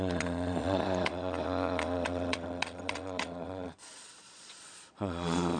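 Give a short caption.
A small machine's motor running in two bursts, a low steady hum with rapid clicking over it.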